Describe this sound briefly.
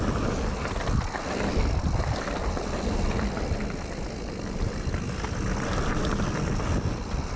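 Mountain bike riding fast down dirt singletrack: wind buffeting the camera microphone and tyres on dirt make a steady rumble and hiss, with occasional small knocks and rattles from the bike.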